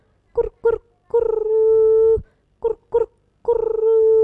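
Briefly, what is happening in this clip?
A woman imitating a dove's cooing with her voice.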